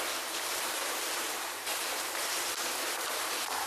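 Soft footsteps and paper rustling at a podium microphone, over a steady hiss of room noise, with a few light knocks scattered through.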